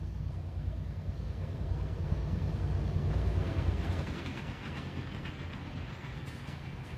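A train led by several diesel locomotives passing by, a heavy engine rumble that builds to its loudest about three and a half seconds in and then eases off.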